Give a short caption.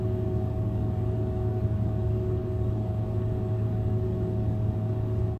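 Steady low drone inside the cabin of a Boeing 767-400 on the ground.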